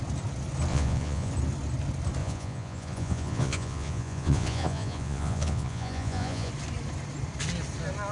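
Jeep engine running with a steady low rumble, heard from inside the cab as it drives over a rough gravel track, with scattered rattles and knocks from the jolting vehicle.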